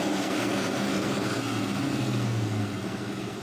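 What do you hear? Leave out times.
2003 Ford Mustang GT's 4.6-litre V8 running through a Bassani exhaust with shorty headers and a catted X-pipe.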